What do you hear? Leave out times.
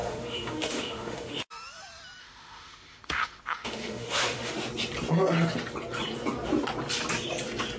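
Low, indistinct talk in a small room.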